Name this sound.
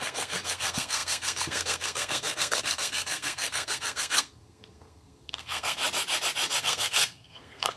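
sandpaper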